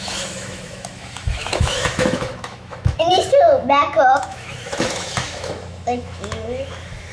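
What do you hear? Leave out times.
Children talking and laughing in short bursts, over a low steady hum.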